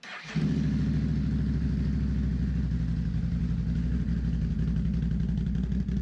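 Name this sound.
ATV engine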